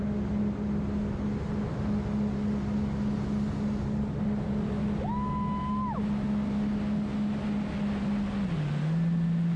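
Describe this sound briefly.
Jet ski engine running steadily at speed over the hiss of spray and water rushing past.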